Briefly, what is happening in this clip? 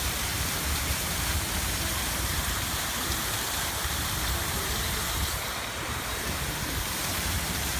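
Many fountain jets spraying and splashing back into the pool: a steady rushing hiss of falling water.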